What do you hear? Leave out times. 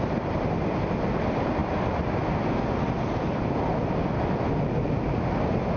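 Quicksilver ultralight's engine and pusher propeller running steadily in flight, mixed with rushing air on a wing-mounted microphone.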